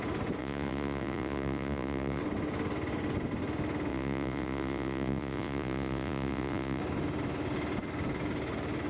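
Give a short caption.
Tuk tuk (auto rickshaw) engine running steadily as it drives, heard from inside the open cab as a constant drone.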